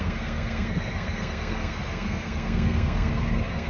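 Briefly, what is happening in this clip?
Heavy diesel earthmoving machinery running steadily under load, a deep engine sound strongest in the low end.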